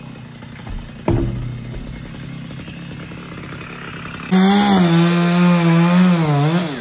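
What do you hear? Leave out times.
Chainsaw coming down from high revs to idle.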